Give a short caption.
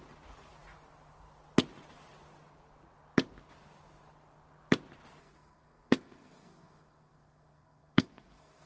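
Lesli "Böser Hund" firework battery firing shot after shot.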